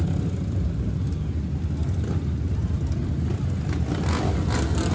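Many trail motorcycle engines running together, a steady dense rumble.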